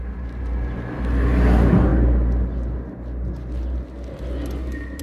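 A motor vehicle running, with a low steady rumble that swells about two seconds in and then eases off, like a car passing.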